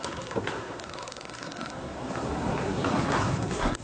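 Otis hydraulic elevator's sliding doors moving: a few clicks, then a rising rumble that ends in a sharp clunk near the end.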